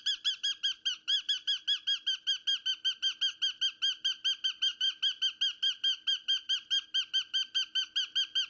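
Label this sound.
horse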